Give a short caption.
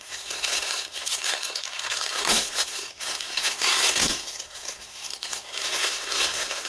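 Plastic packaging bag crinkling as it is handled and pulled open.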